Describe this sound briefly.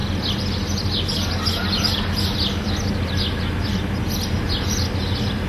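Small birds chirping, many short high chirps repeating throughout, over a steady low background rumble.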